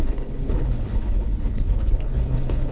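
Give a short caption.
Off-road 4x4's engine revving up and down under load on a rough sandy track.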